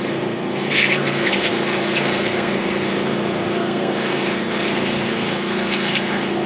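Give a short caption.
Simpson 4200 PSI gas pressure washer running steadily, its high-pressure spray hissing on concrete steps. The hiss swells in short loud bursts several times as the jet sweeps across the stone.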